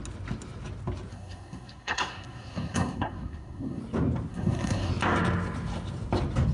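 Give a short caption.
Steel screwdriver working at rusted screws on a steel fuel-tank plate: scattered clicks, scrapes and a few sharper metal knocks.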